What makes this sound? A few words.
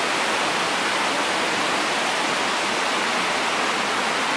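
waterfall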